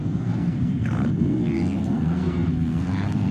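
Motocross dirt bike engines running and revving on the track, a steady loud drone with wavering pitch.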